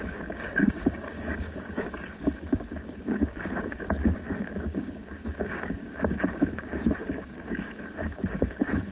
Utena, Lithuania, Kloviniai lake underwater
Hydrophone recording in Kloviniai lake. And soon there will be another landscape because our city council decided to drain the water in the lake for the reason of dam repair...
Utenos rajono savivaldybė, Utenos apskritis, Lietuva, 21 June 2021